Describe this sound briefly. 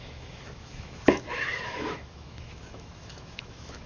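Long Granton-edge slicing knife cutting through a rack of smoked baby back ribs on a wooden cutting board.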